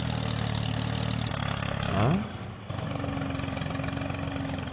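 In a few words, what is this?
tractor engine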